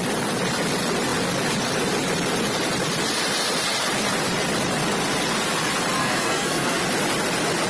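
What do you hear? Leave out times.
A dense fireworks barrage of aerial shells and ground salutes going off so fast that the explosions blend into one continuous, steady rumble, with no single bang standing out.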